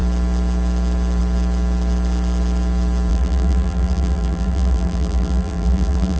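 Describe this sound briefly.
Steady electrical mains hum from the sound system, a low hum with a buzzy edge.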